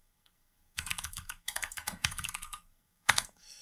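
Computer keyboard typing: a quick run of keystrokes for about two seconds, then a pause and one louder keystroke a little after three seconds.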